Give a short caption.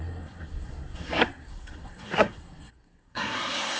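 Wooden boards knocked and shifted on a folding work table, several sharp knocks as a barn-board piece is laid out and marked.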